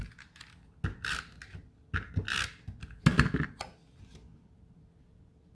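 Paper and cardstock handled at a craft table: a few short rustling, rubbing strokes as a small punched paper piece is glued and pressed down.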